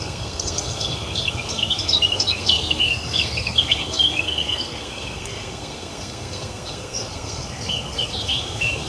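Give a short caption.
Small songbirds singing.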